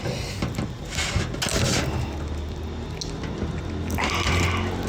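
Whole boiled chicken being pulled apart by hand: soft, wet tearing and squishing of skin and meat, with louder bursts about a second in and again around four seconds.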